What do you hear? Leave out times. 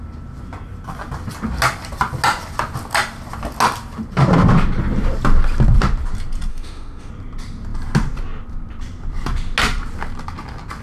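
A cardboard hockey card box being opened and its cards in hard plastic holders taken out: irregular clicks, taps and rustles of cardboard and plastic being handled.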